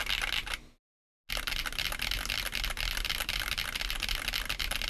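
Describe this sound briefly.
Fast typing on a Monsgeek M1W mechanical keyboard with Akko Piano V3 Pro switches and PBT OEM keycaps, its case dampened with Tempest tape and polyfill.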